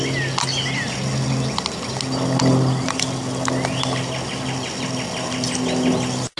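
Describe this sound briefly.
Outdoor ambience.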